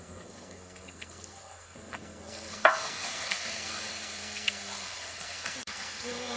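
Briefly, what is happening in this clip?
Meat sizzling and being stirred in a large metal wok.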